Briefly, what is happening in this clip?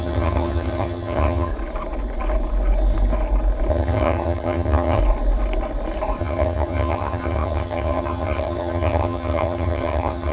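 Riding noise of a mountain bike climbing a concrete road, picked up by a handlebar-mounted camera.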